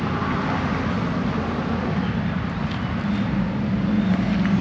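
Steady background rumble of traffic, with a low hum that grows stronger in the second half and stops abruptly near the end.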